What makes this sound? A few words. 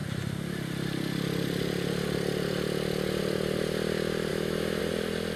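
motorcycle exhaust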